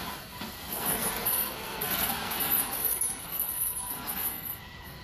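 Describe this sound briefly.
Homemade RC hydraulic bulldozer running: its hydraulic pump whines at a steady pitch over a rough mechanical rattle as the machine works. The sound starts and stops abruptly.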